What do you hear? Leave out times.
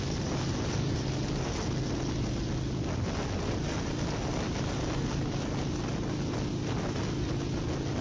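Harley-Davidson Low Rider's V-twin engine running steadily while riding at speed, with a constant rush of wind and road noise over the frame-mounted microphone.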